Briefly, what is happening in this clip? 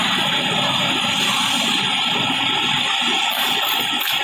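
Steady running noise of wood-processing factory machinery, with two short sharp knocks late on.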